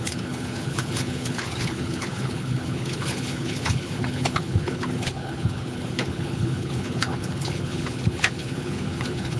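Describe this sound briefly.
Steady hum of an airliner cabin on the ground, with short clicks and knocks scattered throughout as the overhead luggage bins are pushed shut and latched.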